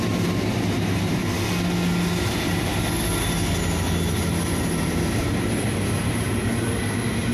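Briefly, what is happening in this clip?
Coal train led by several Pacific National 90 class diesel-electric locomotives approaching and passing close.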